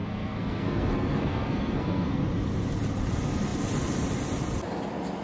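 Wind buffeting the camera microphone over waves washing against the rocks, a steady rushing noise that eases a little about five seconds in.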